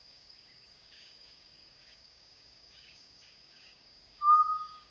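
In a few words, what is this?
tinamou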